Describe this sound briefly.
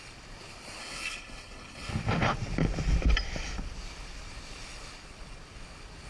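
Water rushing and foaming along the hull of an Amel Maramu ketch sailing downwind, with wind buffeting the microphone.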